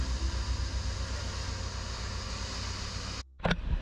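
A motor yacht's diesel engines drone steadily under a loud rush of wake water and wind while the boat runs at speed offshore. The sound cuts off abruptly about three and a half seconds in and gives way to a few short knocks.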